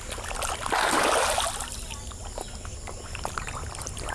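Pangasius catfish splashing at the water surface as they take floating feed pellets: one larger splash about a second in, with smaller pops and splashes scattered around it.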